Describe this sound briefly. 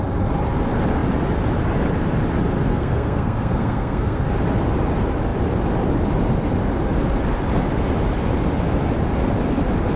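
Steady wind rush on a motorcycle rider's helmet microphone at road speed, over the bike's engine and its tyres on a wet road.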